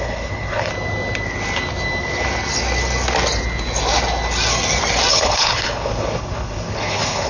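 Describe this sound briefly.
A small electric RC crawler truck climbing over tree roots: its motor gives a faint steady high whine, with a few sharp clicks and knocks as the truck bumps on the roots, over a low steady rumble.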